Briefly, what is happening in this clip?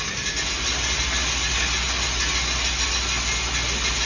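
Automatic nail-sorting machine running steadily: a dense metallic rattle of nails in the vibratory bowl feeder and on the rotary inspection disc, over a low hum that cuts out a few times.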